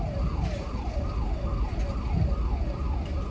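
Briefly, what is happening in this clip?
Emergency-vehicle siren in rapid yelp mode.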